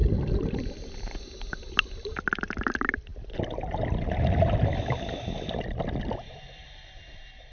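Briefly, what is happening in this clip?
Underwater sound of scuba diving: the diver's regulator breathing with gurgling, rumbling bursts of exhaled bubbles.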